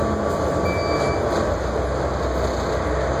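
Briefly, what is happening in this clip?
City transit bus under way, heard from inside near the front doors: a steady engine and road rumble.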